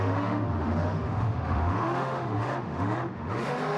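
Mad Scientist monster truck's supercharged V8 engine revving hard, its pitch rising and falling as the throttle is worked on the run up to a ramp jump.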